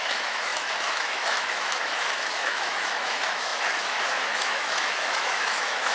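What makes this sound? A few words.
applause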